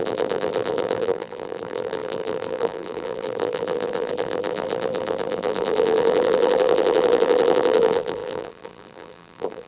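Janome Horizon 7700 sewing machine stitching fast during free-motion quilting, with a brief dip about a second in. It runs louder near the end of its run and stops about eight seconds in. After a single click it starts up again just before the end.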